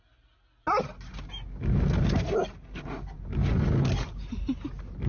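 A dog barking in repeated loud bouts inside a car as it goes at the windshield wipers from the dashboard, starting suddenly about a second in.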